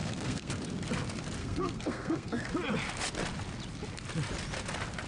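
A bonfire of paper account books crackling as more books are flung onto it, with irregular thumps and crackles throughout. A few short pitched sounds rise and fall about halfway through.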